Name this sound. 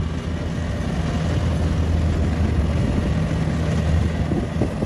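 combine harvester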